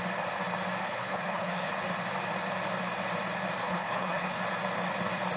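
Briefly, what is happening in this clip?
Electric kettle heating water toward the boil: a steady rushing hiss over a low hum, growing slowly louder.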